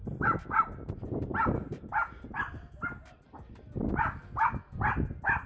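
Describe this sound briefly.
A dog barking over and over, about a dozen short barks, some in quick pairs.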